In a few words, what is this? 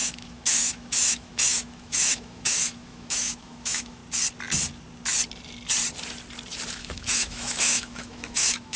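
spray can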